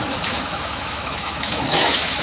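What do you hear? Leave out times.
New Holland 3037 tractor's diesel engine running as it hauls and tips a trolley of soil.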